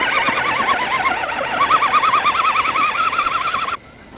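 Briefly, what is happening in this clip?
Whine of a 1/10 scale Axial SCX10 RC crawler's electric motor and gears, its pitch wobbling quickly up and down.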